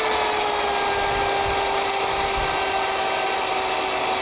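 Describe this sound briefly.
Magnetic drill's electric motor running as it bores through a steel truck frame rail, lubricated with cutting fluid.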